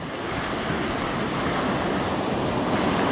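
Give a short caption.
Pacific surf breaking on a sandy beach and rocks, a steady wash that swells as each wave crashes and eases in short lulls between waves, with wind on the microphone.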